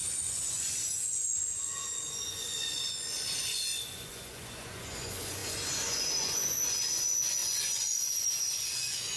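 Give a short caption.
Freight train cars rolling past with a steady low rumble, their wheels giving off high-pitched squeals that come and go, over and over.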